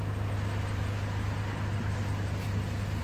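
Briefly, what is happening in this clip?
Soybean thresher running steadily: a constant low hum with an even rushing noise over it, while dry soybean plants are fed into it.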